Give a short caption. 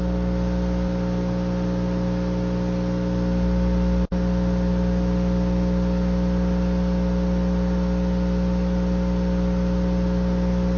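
Steady electrical hum on the audio line, a stack of low tones over faint hiss.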